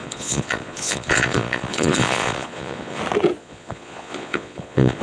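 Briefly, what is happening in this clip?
Socket ratchet wrench clicking rapidly as it turns bolts on an old car's rear axle housing, with a few louder metal knocks.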